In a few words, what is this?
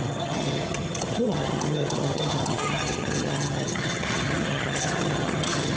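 whistle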